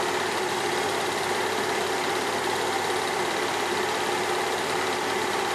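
Cine film projector running: a steady mechanical whirr that never changes in level or pitch.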